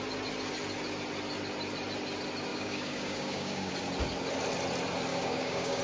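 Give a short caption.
Small motor of a DIY mini tractor and thresher running steadily with a high whine.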